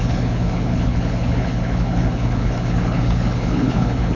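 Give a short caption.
Steady low machine hum with a faint watery hiss.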